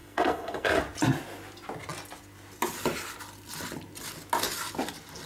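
Wooden spoon stirring diced apple pieces in a stainless steel saucepan, knocking and scraping against the pan with a string of sharp clacks. The apples are stewing down into apple sauce.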